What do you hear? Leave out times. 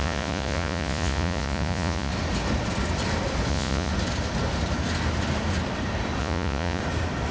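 Freight cars of a Union Pacific manifest train rolling past: a steady rumble of steel wheels on rail, with repeated clicks as the wheels cross rail joints and a faint steady high tone over it.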